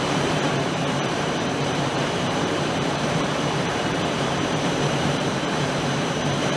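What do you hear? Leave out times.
Three-layer blown film extrusion line running: a steady, loud whooshing machinery drone with a faint high whine over it.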